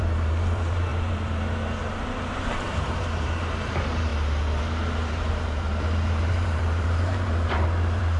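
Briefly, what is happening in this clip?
Diesel engine of a Caterpillar 320GC excavator running steadily under load as it digs and loads a dump truck: a constant low engine drone, with a few faint knocks from the working machine.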